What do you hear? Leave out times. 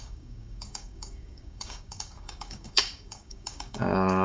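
Scattered clicks of a computer mouse and keyboard.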